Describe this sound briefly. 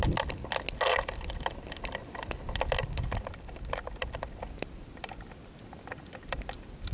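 Wind gusting on a GoPro Hero 2's microphone, with scattered sharp clicks and crackles.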